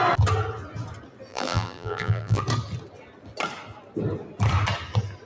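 Badminton rally: rackets striking a shuttlecock in sharp, short cracks about one to two seconds apart, over light thuds of footwork on the court. There is a brief squeal of court shoes at the very start, the loudest moment.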